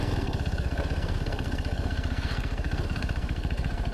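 KTM RC 390's single-cylinder engine running steadily at low revs with an even, rapid pulse.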